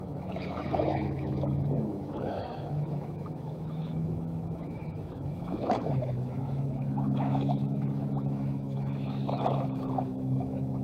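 A steady low hum of a few held tones, shifting slightly about two-thirds of the way through, with scattered short splashes and rustles. Near the end a small largemouth bass splashes in the shallows as it is pulled ashore.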